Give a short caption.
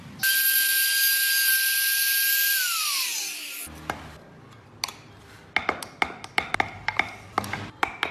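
Woodworking tools on small wooden model wheels.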